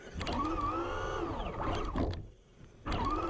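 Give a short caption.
Traxxas RC truck's electric motor and drivetrain whining, the pitch rising and falling with the throttle as it drives through snow.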